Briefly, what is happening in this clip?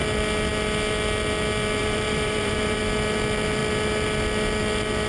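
Skywalker 1880 model plane's electric pusher motor and propeller running at steady cruise throttle.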